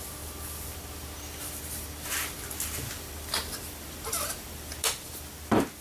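Low steady hum with a few short clicks and scrapes as a paintbrush works on a board and paint supplies are handled. The loudest is a knock near the end.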